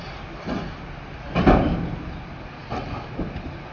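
Diesel engines of heavy earthmoving plant (large excavators and articulated haulers) running steadily, with about four heavy clunks of big rocks knocking together as they are handled, the loudest about one and a half seconds in.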